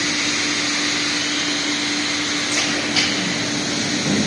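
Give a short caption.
Press-line machinery humming with a steady low tone.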